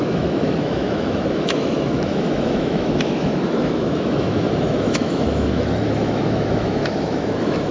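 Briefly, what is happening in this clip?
Steady rush of river water running over a shallow rocky riffle.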